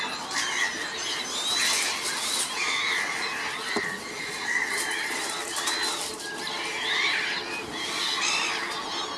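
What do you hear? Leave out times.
A flock of northern lapwings calling: many overlapping calls that rise and fall in pitch, one after another without a break.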